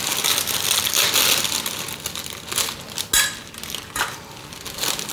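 Kitchen handling noises while plating: light rustling and small clicks of utensils and containers, with one sharp knock about three seconds in.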